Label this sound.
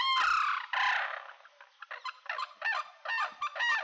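sarus crane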